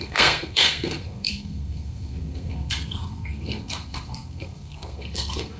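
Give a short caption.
A person chewing and biting mini gimbap close to the microphone, with a few sharp clicks and knocks from chopsticks and a plastic lunch box.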